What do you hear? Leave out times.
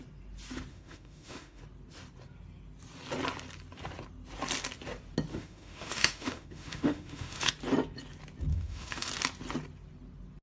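Slime being squeezed and pressed by hand, giving a string of crackling pops.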